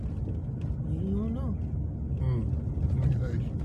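Steady low rumble of a vehicle driving, heard from inside its cabin, with a couple of short murmured vocal sounds from the occupants.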